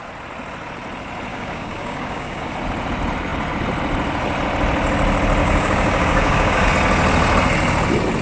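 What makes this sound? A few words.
tractor engine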